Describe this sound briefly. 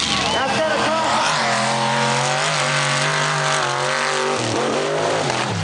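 Mega mud trucks' engines revving hard, the pitch climbing and dropping again and again as the trucks power through the mud course, one run after another.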